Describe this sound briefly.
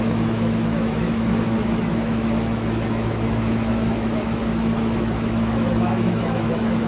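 Alstom R160A subway car running between stations, heard from inside the car: a steady rumble of wheels on track with a constant low hum over it.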